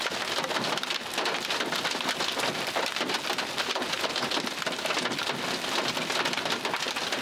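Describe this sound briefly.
Heavy rain and large hailstones falling onto grass, soil and road: a steady, dense hiss peppered with many small impacts.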